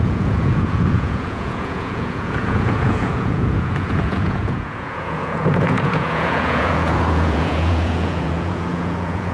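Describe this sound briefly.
Several cars passing one after another, tyre and engine noise swelling and fading each time, with a low engine hum as the louder ones go by.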